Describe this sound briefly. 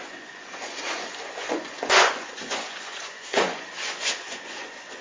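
Vinyl moped seat cover being pulled and smoothed over its foam on a plastic-covered bench: rustling and rubbing handling noises.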